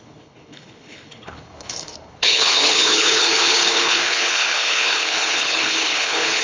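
Corded angle grinder fitted with a wire brush starting up about two and a half seconds in, its whine rising as the motor spins up, then running steadily with a bright hiss while it wire-brushes a cast part clean; it cuts off suddenly near the end. Faint handling clicks come before it.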